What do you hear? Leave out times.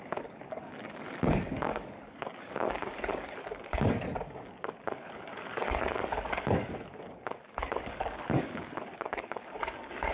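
Aerial fireworks launching and bursting.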